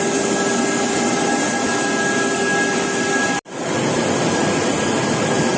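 Tea-processing machinery running, a loud steady mechanical noise with a faint high whine over it. It cuts out for an instant about three and a half seconds in, then resumes.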